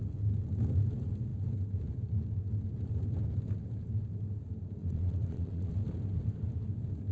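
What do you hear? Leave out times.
Car driving along a road: a steady low rumble of engine and tyres.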